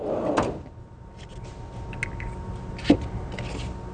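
Metal tool chest drawers: a drawer slides on its runners in the first second, then a sharp click about three seconds in as another drawer is pulled open.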